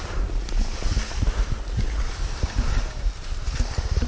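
Wind buffeting the microphone of a camera carried by a skier moving through moguls, under the hiss and scrape of skis on chopped-up snow, with irregular knocks from bumps and pole plants.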